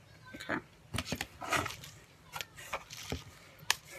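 Hands lifting items out of a cardboard box packed with bubble wrap: scattered rustles, crinkles and light knocks, each brief and irregularly spaced.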